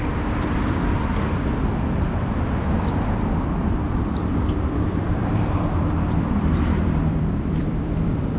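Steady road traffic noise: vehicles running past on a city street, a mix of engine hum and tyre noise.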